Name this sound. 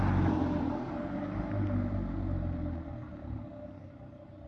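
car exhaust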